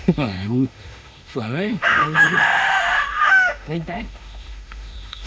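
A rooster crowing once: a long call held for about a second and a half near the middle.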